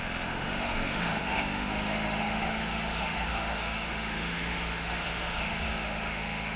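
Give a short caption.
BMW F800GS motorcycle's parallel-twin engine running while under way.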